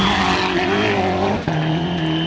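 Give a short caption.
A World Rally Car's turbocharged four-cylinder engine revving hard as it passes close on a gravel stage.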